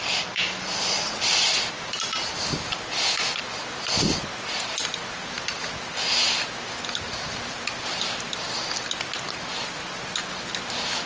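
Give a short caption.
Screwdriver driving the grip frame screws into a Colt Single Action Army revolver: irregular small metal clicks and short scrapes as the bit turns and reseats in the screw heads and the revolver is shifted in the hand.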